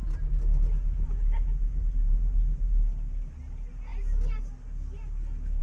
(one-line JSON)
{"title": "Ski Lift, Krynica-Zdrój, Poland - (657 BI) Ski lift ride", "date": "2020-07-26 14:10:00", "description": "Binaural recording of ski lift ride from point of the queue, through gates to a part of ride itself.\nRecorded with Sound Devices Mix-Pre6 II and DPA 4560 microphones.", "latitude": "49.43", "longitude": "20.93", "altitude": "789", "timezone": "Europe/Warsaw"}